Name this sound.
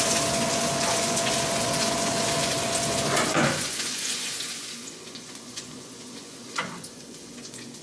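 frying pan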